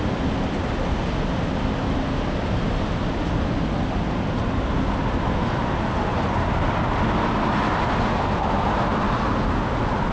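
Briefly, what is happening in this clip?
Steady street and traffic noise heard from a moving bicycle, with wind rumbling on the microphone.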